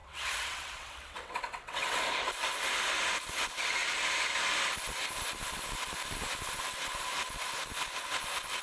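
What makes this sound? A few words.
drill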